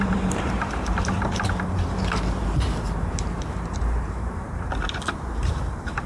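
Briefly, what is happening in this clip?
Runs of small quick clicks and ticks as self-cutting screws are turned with a hand screwdriver into a Mitsubishi 3000GT door mirror's motor mount. There are scattered clinks in between as loose screws are handled.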